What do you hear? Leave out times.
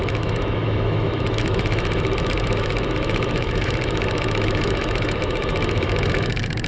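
Car engine and tyre noise heard from inside the cabin while cruising at motorway speed, steady throughout.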